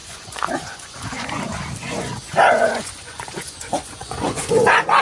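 Dogs barking: one loud bark about two and a half seconds in, then a quick run of short barks near the end.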